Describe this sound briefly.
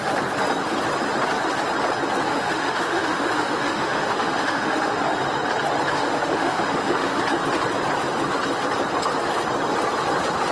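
A 15-inch gauge steam-hauled passenger train running along the line, heard from beside its carriages: a steady rattle of wheels and carriages on the track.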